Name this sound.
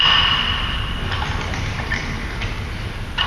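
barbell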